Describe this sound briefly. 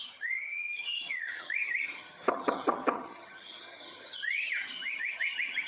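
White-rumped shama singing.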